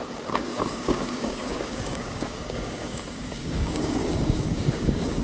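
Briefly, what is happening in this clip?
Mountain bike riding down a dirt trail: a steady rush of tyre and wind noise with constant small clicks and rattles from the bike over rough ground.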